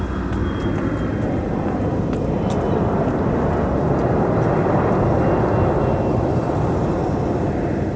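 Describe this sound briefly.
Outdoor street ambience.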